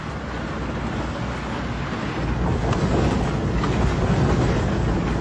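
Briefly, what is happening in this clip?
A car driving on a dirt track.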